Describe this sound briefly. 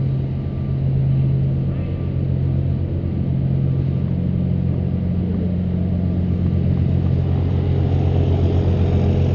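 Truck engine running steadily at low speed, a continuous low drone with little change in pitch.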